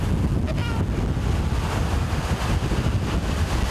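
Tornado-strength wind buffeting the chase vehicle and the microphone: a loud, steady rush with a heavy low rumble.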